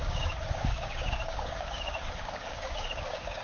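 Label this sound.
outdoor ambience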